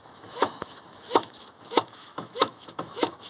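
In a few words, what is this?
hand pump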